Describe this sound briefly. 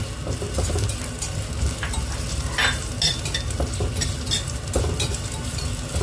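Sliced shallots and garlic sizzling in hot oil in a pot, being fried until fragrant, while a metal spatula stirs them with scattered scrapes and taps against the pot.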